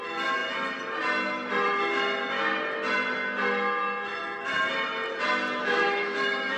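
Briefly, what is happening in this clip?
Change ringing on a ring of eight church bells with a 10 cwt tenor in G, the bells struck one after another in a steady, unbroken rhythm.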